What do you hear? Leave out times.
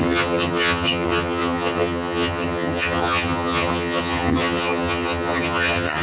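Close-up crunchy biting and chewing of crisp raw fruit pieces dipped in sambal, with sharp crunches at irregular moments.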